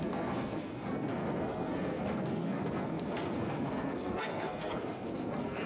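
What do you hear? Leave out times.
Wind buffeting the microphone, with players' voices and shouts.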